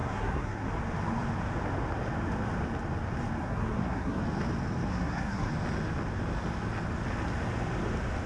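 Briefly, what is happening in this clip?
Onboard sound of a vehicle lapping a wet race circuit: its engine running on with a loud, steady rumble of tyres on wet tarmac and wind.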